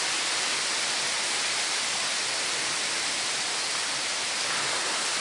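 Steady, even hiss with no distinct sounds in it, brightest in the upper range.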